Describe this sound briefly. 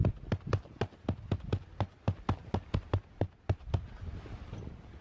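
A rustle of handling.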